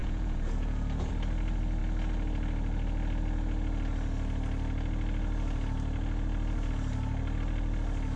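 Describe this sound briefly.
Kioti CK2610 compact tractor's three-cylinder diesel engine starting: a couple of clicks.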